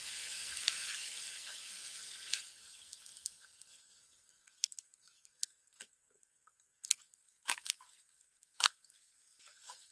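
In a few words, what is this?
leaf litter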